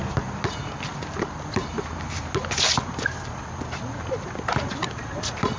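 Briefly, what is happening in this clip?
A basketball bouncing on an outdoor asphalt court: many sharp, irregular bounces from dribbling and passing, with a few louder hits among them.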